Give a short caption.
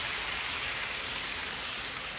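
HO scale model train running past on the track: a steady hissing rattle of wheels on rail and the locomotive's motor.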